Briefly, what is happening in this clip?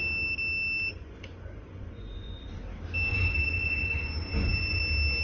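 Multimeter continuity beeper sounding two long, steady, high-pitched beeps.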